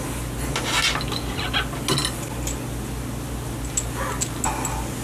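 Small metal hardware, a stainless steel shackle and O-ring, clinking lightly as it is handled, with brief rubbing of paracord being pushed through the ring. There are a few scattered light clicks and short rubs.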